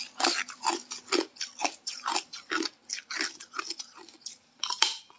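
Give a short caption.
Hard clear ice being bitten and chewed: a fast, uneven string of sharp crunches and cracks.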